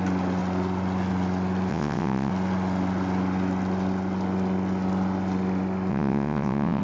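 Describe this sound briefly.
Walk-behind lawn mower engine running steadily at a constant speed.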